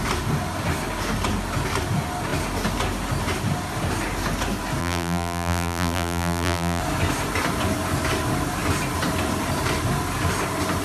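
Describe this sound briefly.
Triangular nylon-mesh tea bag packing machine running: a steady, dense clatter of rapid clicks over an even hiss-like noise, with a faint steady tone.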